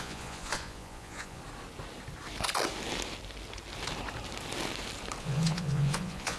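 Stencil paper sheets being handled and fixed together: scattered sharp clicks and crinkles of paper, the loudest about two and a half seconds in.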